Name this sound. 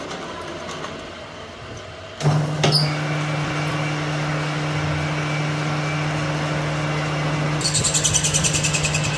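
lathe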